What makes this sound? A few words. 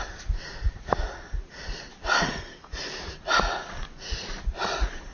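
breathing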